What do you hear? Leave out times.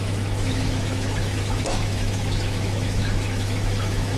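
Aquarium water trickling and splashing steadily.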